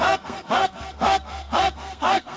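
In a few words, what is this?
chanting crowd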